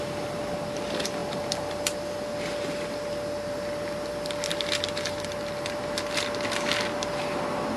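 A plastic bag being handled and crinkled, with a dense run of crackles from about four to seven seconds in and a few scattered clicks earlier. A steady hiss and a constant hum sit underneath.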